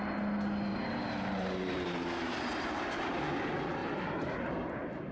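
Firefighting air tanker flying low past: a loud engine drone whose note slides slightly lower as it goes by, swelling with a rushing noise and then fading near the end.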